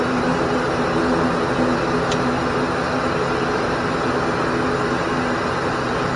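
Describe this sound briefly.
Steady cabin noise of an ATR 42-500's twin turboprops in the cockpit: a droning propeller hum over a rushing hiss.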